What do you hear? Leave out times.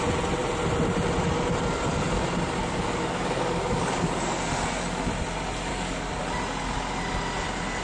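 John Deere 5210 tractor's three-cylinder diesel engine running steadily under load while it drives a rotary tiller through dry soil.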